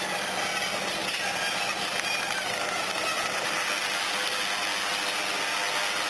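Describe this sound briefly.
John Deere self-propelled forage harvester with a Biopoplar felling header working under load: a steady, loud din of engine and cutting gear as it cuts and chips standing poplar stems.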